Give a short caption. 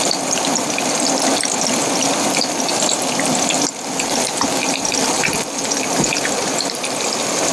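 Food sizzling in oil in a pot on a camping gas stove. It starts as a steady hiss.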